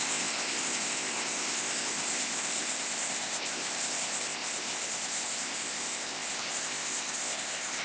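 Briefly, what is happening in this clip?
Elephant Falls, a two-tier mountain-stream waterfall, rushing steadily close by: an even, unbroken hiss of falling water.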